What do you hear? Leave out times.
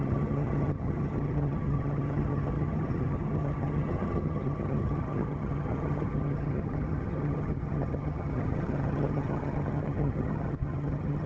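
BMW S1000R sport motorcycle's inline-four engine running at a steady cruise on the move, mixed with a heavy low rush of wind and road noise.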